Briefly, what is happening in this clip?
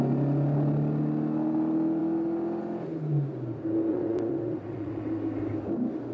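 Porsche 356 Speedster's air-cooled flat-four engine pulling hard.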